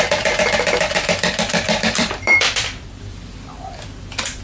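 A fast, even run of clicks, about ten a second, for a little over two seconds, followed by a short high beep and a few last clicks.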